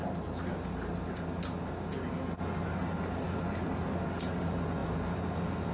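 A few faint, sharp clicks of a person chewing a mouthful of taco, over a steady low room hum.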